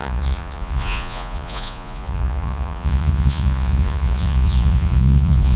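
Wind buffeting the microphone outdoors: a low rumble that grows markedly stronger about two seconds in, with a few faint clicks.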